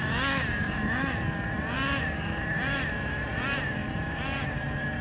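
Nitro RC car's small glow-plug engine revving up and down in short throttle bursts, about one rise and fall a second, over a steady high whine. The engine is being run in (broken in).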